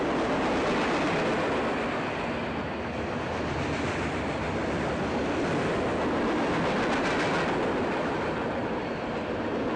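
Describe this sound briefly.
Freight cars of a long mixed freight train (tank cars, boxcars and covered hoppers) rolling past close by at about 46 mph.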